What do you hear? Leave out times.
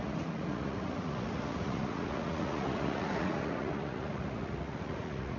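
Two coupled renovated TGV PSE high-speed trainsets rolling slowly past at a station platform as they pull in: a steady rolling rumble with a low motor hum, swelling slightly past the two-thirds mark, with a couple of short sharp clicks.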